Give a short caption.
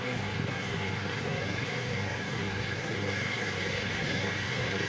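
A machine running steadily with a regular low throb, like an engine or motor at idle.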